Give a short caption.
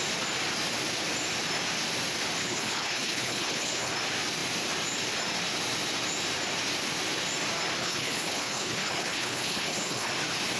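Sheet-fed offset press printing tinplate sheets, running steadily: a dense, even mechanical noise with faint repeated knocks.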